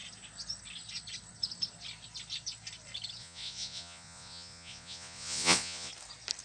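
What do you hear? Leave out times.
Cattail leaves and stems rustling and crackling as they brush against someone pushing through the stand, in quick irregular bursts.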